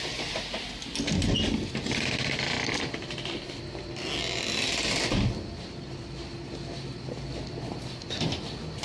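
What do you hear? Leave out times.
A door being opened and shut as someone walks through.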